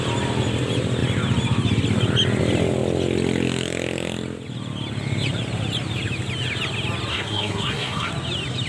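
Many young native village chicks peeping from their cages, their calls thickest in the second half. In the first half a motor vehicle's engine passes, loudest about three seconds in and gone before the middle.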